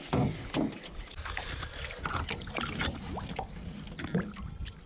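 Scattered knocks and handling noises in an aluminum fishing boat over a low wind rumble on the microphone. Near the end there is light splashing as a smallmouth bass is lowered into the water by hand and released.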